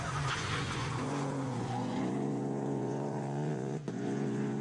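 Rally car engine held at high revs, with a rush of tyre noise in the first second or so. Its pitch dips briefly near the middle, and there is a short break about four seconds in.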